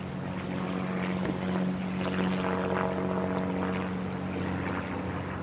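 A motor's steady drone passing by, swelling to its loudest about halfway through and then fading away.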